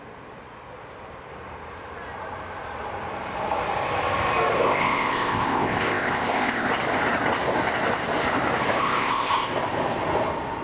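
Amtrak Acela Express electric high-speed trainset passing through a station at speed: a rush that builds as it approaches, stays loud for about six seconds as the coaches go by, then fades as it recedes.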